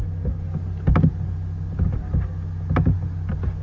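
A steady low hum, with a few sharp clicks or knocks about a second in and again about three seconds in.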